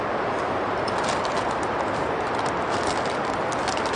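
Wood campfire crackling, with scattered sharp pops and snaps from about a second in, over a steady rushing background.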